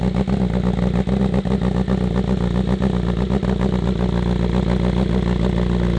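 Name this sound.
motorcycle engine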